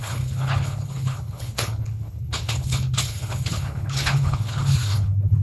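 Sheets of paper rustling and crackling as they are handled and turned over, with several sharper crackles, over a steady low hum.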